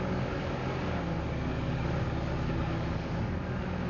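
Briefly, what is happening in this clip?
Kato HD512E excavator's diesel engine running steadily under load.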